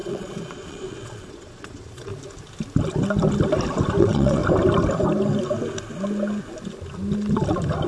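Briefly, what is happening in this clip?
Scuba diver's regulator breathing underwater.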